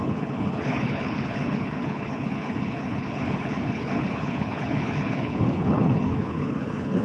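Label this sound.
diesel locomotive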